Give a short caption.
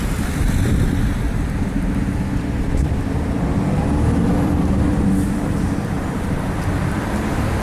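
Street traffic: cars running and driving past at low speed, a steady low rumble of engines and tyres.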